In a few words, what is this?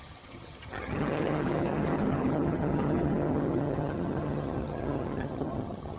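thunder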